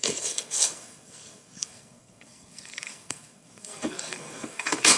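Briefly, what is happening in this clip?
A run of sharp clicks and knocks.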